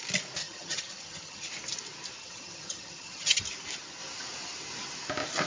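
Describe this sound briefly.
Mutton stock boiling hard in a metal pot with soaked rice just added, bubbling and spluttering in irregular pops and splashes.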